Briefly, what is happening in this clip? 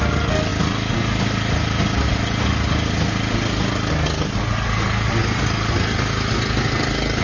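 Ridgid portable generator's small engine running steadily at a constant speed inside its aluminium enclosure.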